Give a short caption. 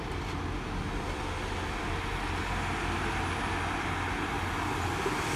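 Heavy diesel engines of a crawler bulldozer and a loaded dump truck running steadily.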